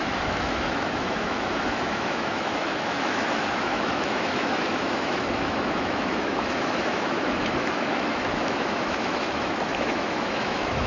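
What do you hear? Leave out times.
Sea washing over a rocky shore with surf breaking beyond.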